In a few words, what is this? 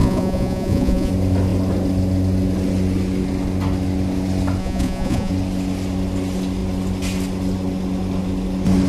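motor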